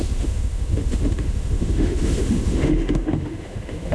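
Motorcycle riding over a rough, rocky dirt road: steady low engine rumble mixed with wind noise on the microphone and irregular knocks from the rough surface, dropping a little near the end.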